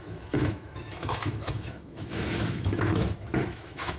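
Plastic cling film crinkling and rustling as hands stretch and press it over a glass mixing bowl, in a string of short, irregular crackles.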